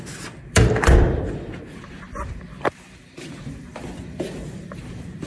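A door closing with a loud double thud about half a second in, amid footsteps, followed a couple of seconds later by a single sharp click.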